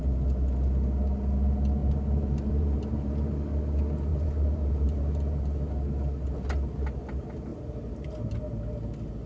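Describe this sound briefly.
Car engine and road rumble heard from inside the cabin while driving in town traffic.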